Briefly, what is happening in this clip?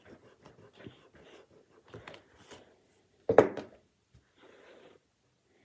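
Hands moving over and rubbing against a sheet of paper on a desk: scattered faint rustles and light taps.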